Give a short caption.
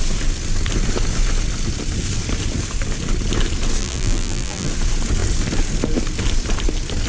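Mountain bike descending a rough dirt singletrack: tyres running over dirt and dry leaves and the bike rattling and knocking over bumps, under a steady low rumble.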